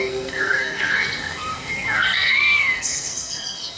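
Birds calling over a faint outdoor ambience: a few whistled calls that rise and fall, about a second in and again just past the two-second mark.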